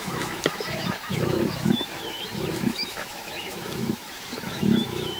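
Lions growling in a series of short, rough bursts while feeding on a fresh kill, typical of pride members snarling at one another over the carcass.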